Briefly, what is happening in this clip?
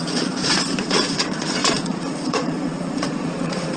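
Light clinks and rattles of a metal wire rack being handled and shaken, with a few sharper clicks, over a steady low hum.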